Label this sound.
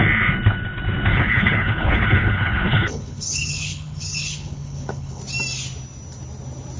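RC car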